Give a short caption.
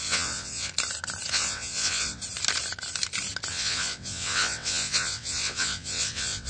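Diton Premium aerosol clear-coat spray can hissing as it sprays in a long run of short, rapid bursts.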